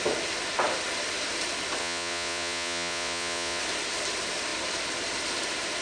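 Steady sizzle of food frying in a pan, with two brief clicks about half a second in.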